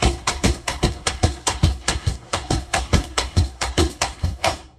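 Pampered Chef Rapid Prep Mandoline being pumped by hand: a fast, even run of plunger strokes clacking as they push lettuce through the blade, about four or five a second, stopping abruptly about four and a half seconds in.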